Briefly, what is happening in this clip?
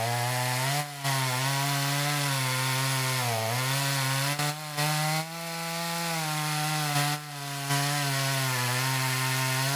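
Oleo-Mac 52 cc two-stroke chainsaw with .325 chain revving up to full throttle and cutting through a thick log.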